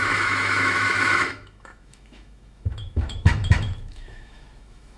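Eureka Mignon espresso grinder's motor running as it grinds a timed 13-second dose into the portafilter, cutting off about one and a half seconds in. A few low knocks follow about a second later.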